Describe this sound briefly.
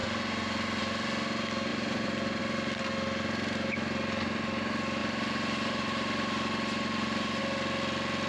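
Small gasoline engine running at a steady speed.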